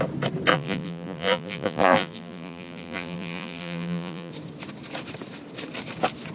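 Mostly near silence with a few faint snips and clicks of fabric scissors clipping the corners of a small sewn pocket, the loudest about one and a half seconds in; after that only faint handling of the fabric as it is turned right side out.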